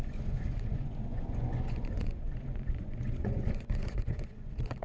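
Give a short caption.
Full-suspension carbon mountain bike (2016 Specialized Enduro Expert Carbon) riding fast down a dirt trail: a steady low rumble of wind buffeting the action-camera microphone and tubeless tyres rolling over dirt, with frequent knocks and rattles from the bike over bumps.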